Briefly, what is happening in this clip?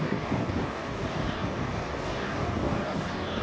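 Steady churning and splashing of water as a herd of wildebeest and zebras crosses a river and scrambles out up the muddy bank, with wind buffeting the microphone.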